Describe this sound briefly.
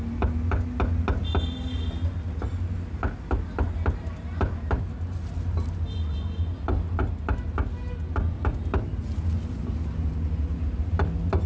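Meat cleaver chopping cooked pork offal on a thick round wooden chopping block.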